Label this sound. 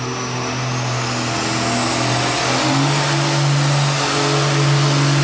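tractor engine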